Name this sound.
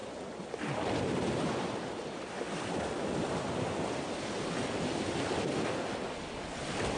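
sea waves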